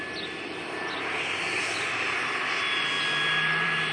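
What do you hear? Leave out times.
Model jet turbine driving an RC Hughes 500E scale helicopter in flight: a steady high whine over rotor and exhaust noise, growing quieter and louder again as the helicopter moves about.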